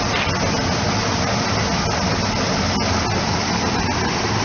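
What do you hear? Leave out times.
Steady rushing of running floodwater over a road surface.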